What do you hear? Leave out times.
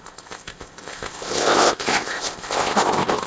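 Plastic packaging bags crinkling and polystyrene foam packing rubbing and clicking as parts are handled and pushed into a foam box insert.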